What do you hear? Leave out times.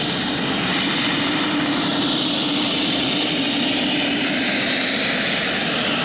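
Pilatus PC-24 business jet's Williams FJ44 turbofan engines running at idle on the ground: a steady hum with several high whining tones.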